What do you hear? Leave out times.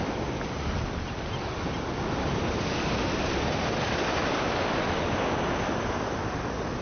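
Small surf waves washing up a sandy beach, a steady wash of noise that swells and ebbs as each wave comes in, with wind rumbling on the microphone.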